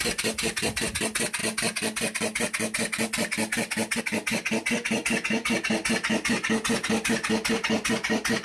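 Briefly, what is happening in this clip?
Briggs & Stratton engine converted to steam, running on compressed air.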